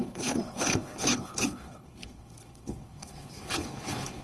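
Saw chain clinking and scraping against the steel guide bar as it is worked by hand into the bar groove and around the drive sprocket. There is a quick run of metallic clinks in the first two seconds, then softer rubbing, then a few more clinks near the end.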